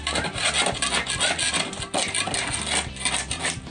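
Metal putty knife scraping old flaking paint off a painted surface, in repeated quick, rough strokes.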